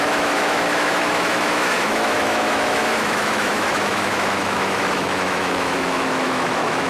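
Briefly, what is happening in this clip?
Manx Norton single-cylinder four-stroke racing engine pulling hard under race load, its pitch climbing and dropping back several times as the rider works through the gears. Heavy wind rush on the bike-mounted microphone runs under it.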